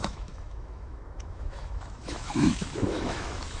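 Footsteps crunching through dry leaf litter toward a fallen camera, over a low wind rumble on the microphone, with a short voice sound about two and a half seconds in.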